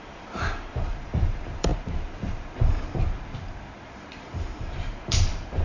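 Handling noise from a recording device being fiddled with up close: irregular low bumps and rubbing, with a few sharp taps or clicks.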